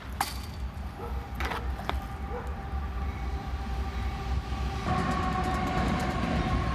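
A hockey stick cracks sharply against a ball on asphalt near the start, with a second crack just after and a couple of lighter knocks. A freight train hauled by diesel locomotives rumbles past, growing louder about four and a half seconds in, with steady tones over the rumble.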